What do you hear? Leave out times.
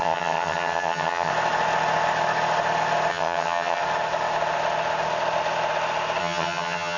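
Battery-powered jigsaw with a timber blade running at full speed, cutting straight through plywood on its straight up-and-down setting.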